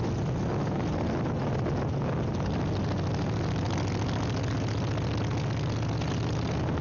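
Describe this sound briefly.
Motorcycle engine running steadily under way, with wind noise on the microphone.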